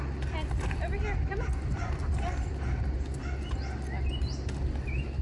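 A German Shepherd whining in a string of short, bending calls over a steady low rumble; the dog is nervous.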